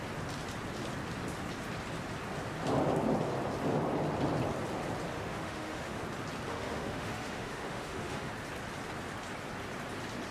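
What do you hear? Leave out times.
Heavy rain falling steadily in a dense hiss.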